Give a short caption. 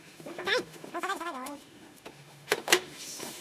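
Small handheld rotary power tool with a carving burr grinding a recess into a wooden board.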